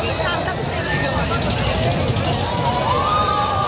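A fairground ride in motion: a steady, loud rumble with the voices of riders and crowd rising and falling over it.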